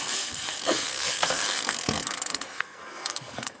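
Fishing reel's drag screaming as a halibut runs and strips line off the reel. About halfway through, the run slows and the whine breaks up into rapid clicking.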